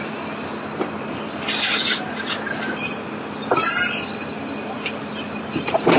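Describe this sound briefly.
Red junglefowl clucking and calling over a steady high drone of insects, with several short, sharp sounds.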